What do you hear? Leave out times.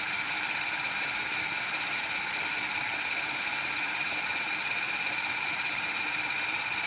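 Electric food chopper's motor running steadily with a high whine as it grinds wheat and barley with a little water.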